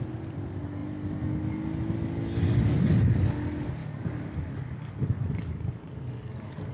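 Motorcycle engine running steadily with road and traffic noise, heard from the pillion seat of the moving bike; the rumble swells louder about two and a half seconds in.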